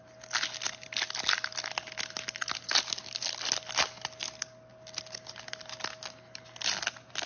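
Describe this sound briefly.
Foil Pokémon trading-card booster pack wrapper crinkling and tearing as it is pulled open by hand.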